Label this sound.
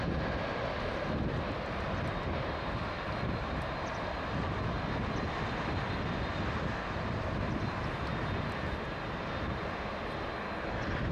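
jet airliner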